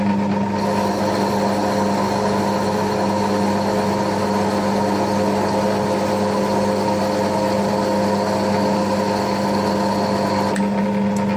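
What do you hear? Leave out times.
Centre lathe running steadily under power.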